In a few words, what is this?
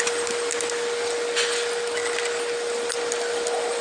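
metal clinking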